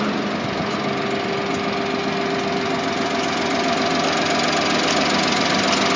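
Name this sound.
truck engine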